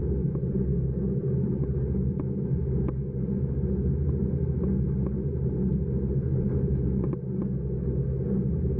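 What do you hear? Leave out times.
Underwater treadmill for dogs running, heard through a camera below the water: a steady low rumble and hum, with faint scattered ticks.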